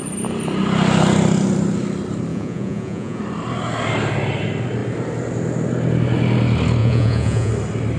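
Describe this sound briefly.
Road traffic with cars and motorcycles passing close by. Engine and tyre noise swells and fades several times over a steady low engine hum.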